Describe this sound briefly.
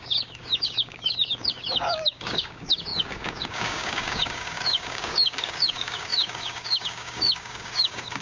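A brood of day-old chicks peeping nonstop.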